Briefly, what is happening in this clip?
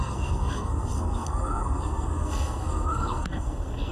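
Birds calling.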